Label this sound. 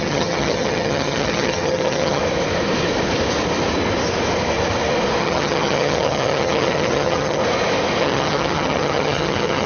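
freight train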